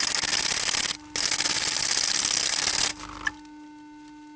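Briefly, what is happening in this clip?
Turning tool cutting into a large, out-of-round blank of green wood on a wood lathe: a loud hissing rasp of shavings coming off, in passes that stop and start as the blank is roughed round to take the wobble out.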